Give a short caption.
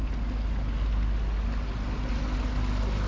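Tour boat under way with a steady, loud low rumble, with faint voices in the background.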